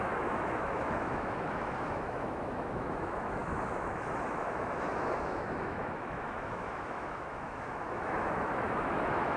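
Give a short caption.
Sea waves breaking on a pebble beach.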